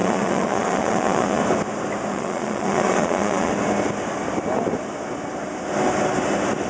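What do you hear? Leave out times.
New Holland CS6050 combine harvester running under load while harvesting rice: a steady engine hum beneath the dense, continuous noise of its threshing machinery.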